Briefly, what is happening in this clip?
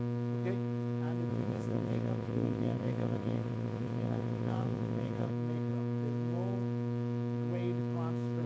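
Steady electrical mains hum: a low, constant drone with a ladder of higher overtones and no change in level.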